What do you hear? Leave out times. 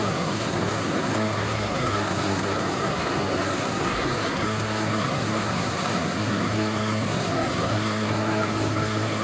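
Multi-purpose chopper/shredder running steadily with a loud, constant hum and grinding as dry fibrous material is fed into its hopper and shredded.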